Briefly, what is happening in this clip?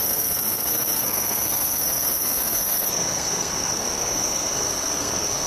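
Night insect chorus: a steady, unbroken high-pitched trill.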